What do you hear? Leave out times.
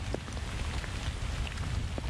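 Steady rain pattering on a tent flysheet, a dense hiss made of many small drop ticks.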